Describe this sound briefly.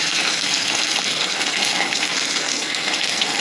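Food frying in oil in a skillet on a camp stove: a steady sizzle, broken by a few sharp clicks of the utensil against the pan.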